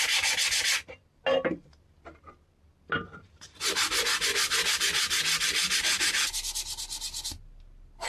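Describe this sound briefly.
Sandpaper rubbed by hand over a sheet-metal lighter part.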